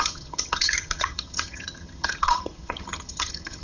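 Teeth biting and nibbling the tip of a pen at the lips, making a soft, irregular string of small clicks.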